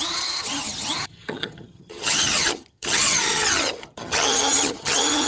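Cordless drill-driver turning screws in wooden cladding boards, run in several short trigger bursts, the motor's pitch rising and falling with each.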